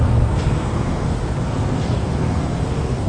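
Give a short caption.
Motorcycle engine running out of sight.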